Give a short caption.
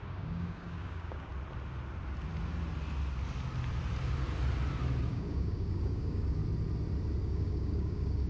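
1992 Cadillac Brougham's 5.0-litre V8 running as the car drives up, growing louder as it approaches.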